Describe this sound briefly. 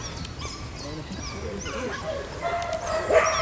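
A police working dog barking and yipping while it bites and tugs at a decoy's padded leg.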